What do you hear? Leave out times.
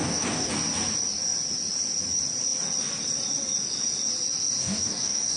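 Crickets chirping in a continuous high-pitched trill, with a few faint knocks now and then.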